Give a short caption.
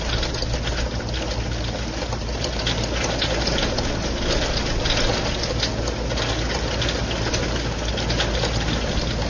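Heavy rain pattering and ticking steadily on a bedroom window pane, heard from inside, with a steady low hum underneath.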